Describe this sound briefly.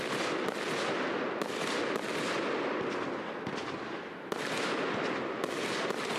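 Aerial fireworks display: a dense, almost continuous run of shell bursts and crackling.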